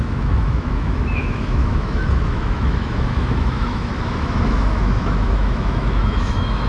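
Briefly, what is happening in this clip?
Steady low rumble of street traffic and road noise as an electric moped rolls slowly to a stop behind a pickup truck.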